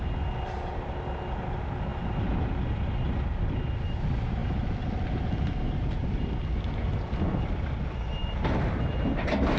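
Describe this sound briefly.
Diesel engine of a DAF XF truck running as the truck manoeuvres slowly.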